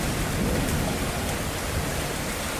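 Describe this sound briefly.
Steady rainfall hissing throughout, with low rolls of thunder swelling and fading several times.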